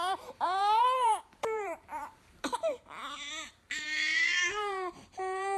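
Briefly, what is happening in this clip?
Baby crying: a few short fussing cries.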